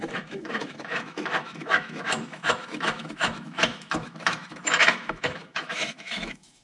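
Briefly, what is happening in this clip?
A loosened body-mount bolt on a 1966 Corvette being worked out of its mount.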